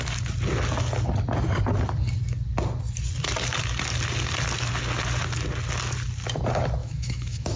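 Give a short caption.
Blocks of reformed gym chalk mixed with glitter are crushed and crumbled between the hands, making dense, irregular crunching and crackling.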